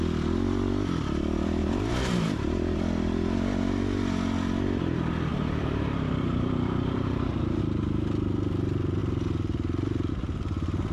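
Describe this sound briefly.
KTM dirt bike engine being ridden hard off-road, its pitch rising and falling continually with throttle and gear changes.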